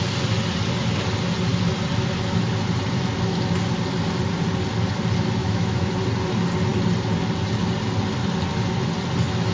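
Butter sizzling as it melts and foams in a frying pan, over a steady low hum.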